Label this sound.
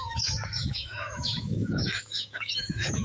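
birds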